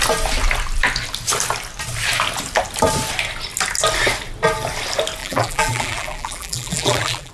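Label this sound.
water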